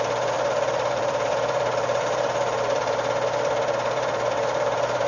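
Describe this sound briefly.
Film projector running: a steady, unchanging mechanical running noise from the motor and film transport, with a strong mid-pitched drone.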